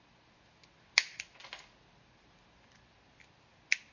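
Side cutters snipping off the surplus arm of a plastic cross servo arm: a sharp snap about a second in with a few small clicks after it, and a second snap near the end.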